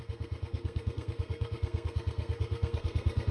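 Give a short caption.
A motorcycle engine idling with a steady low throb.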